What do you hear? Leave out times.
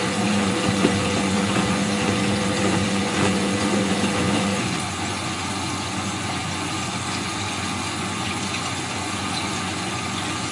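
Indesit front-loading washing machine running, its drum turning with water swishing inside over a steady low hum.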